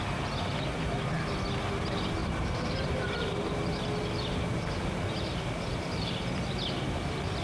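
Steady low rumble and hiss of wind and handling noise on an old camcorder microphone, with many faint, short high chirps scattered irregularly through it.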